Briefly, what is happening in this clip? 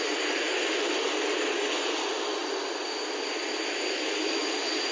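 PKP Intercity passenger coaches rolling slowly past as the train pulls into the station and brakes.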